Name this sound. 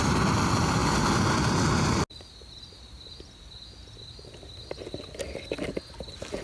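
camping stove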